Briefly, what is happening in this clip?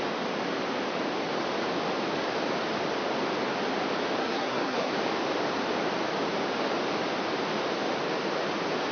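The Breitach mountain river rushing through a deep rock gorge.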